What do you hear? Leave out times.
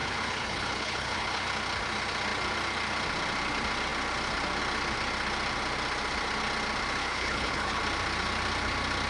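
An engine running steadily at an even speed, with a low pulsing note and a steady higher whine.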